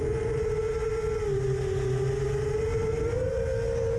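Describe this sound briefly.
FPV quadcopter's brushless motors whining at a steady cruising throttle.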